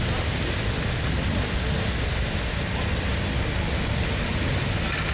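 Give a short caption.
Large touring motorcycles running, a steady low engine rumble, mixed with street traffic noise.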